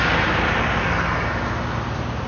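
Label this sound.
motorcycle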